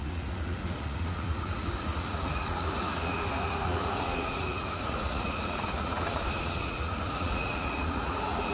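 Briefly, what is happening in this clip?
Freight train rolling past with a steady low rumble and a few sharp clicks from the wheels on the rails.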